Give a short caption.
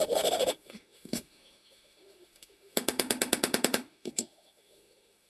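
Small hammer peening the pivot pin of straight razor scales against a hammer head used as an anvil.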